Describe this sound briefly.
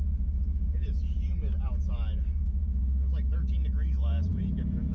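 Cammed 5.3 L V8 with a BTR Stage 4 truck cam and headers, heard from inside the cab while driving.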